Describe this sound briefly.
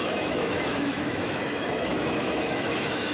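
Freight train of autorack cars rolling past close by: a steady, loud rumble and clatter of steel wheels on the rails, with a faint wavering squeal from the wheels.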